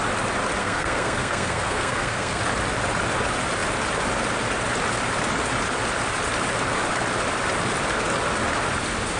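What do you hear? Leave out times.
Steady rain falling, with scattered drips and a few light ticks.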